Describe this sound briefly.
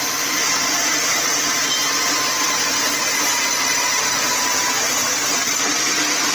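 Band sawmill running, its blade sawing lengthwise through a black acacia log with a steady, high-pitched cutting noise.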